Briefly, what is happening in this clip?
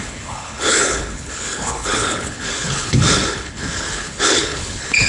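Indoor football in a sports hall.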